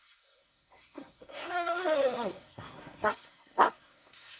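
An animal whining: one wavering, pitched cry lasting about a second, followed by two sharp clicks about half a second apart.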